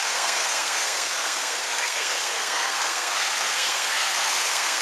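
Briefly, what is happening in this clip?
Heavy thunderstorm rain pouring down onto a gazebo canopy overhead, a loud, steady hiss of rain. Faint voices show through it now and then.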